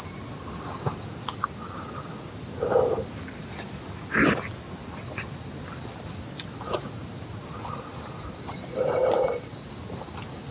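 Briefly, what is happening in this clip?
A steady, high-pitched insect chorus drones without a break, with soft footsteps crunching through dry leaf litter now and then and a few small twig snaps.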